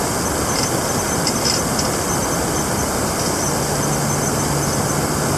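A few faint, light clicks from a Browning spring-assisted folding knife being handled and turned over in the hands, over a steady hiss. The clicks cluster about one and a half seconds in, with another near the end. A faint low hum comes in about three and a half seconds in.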